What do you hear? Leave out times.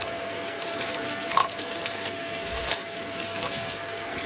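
Vacuum cleaner running steadily with a constant motor whine, its metal wand sucking up a mix of confetti, glitter and small debris from a carpet. Scattered ticks and rattles come from bits being pulled up the tube.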